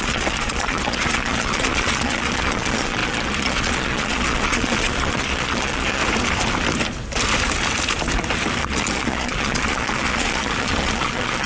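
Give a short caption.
Merida electric mountain bike descending a rough, rocky trail: tyres crunching over dirt, stones and pine needles, with continuous rattling and clattering from the bike.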